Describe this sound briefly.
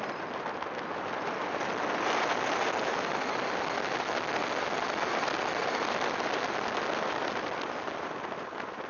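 Wind rushing and buffeting over the microphone of a camera mounted on the outside of a moving car, mixed with road noise.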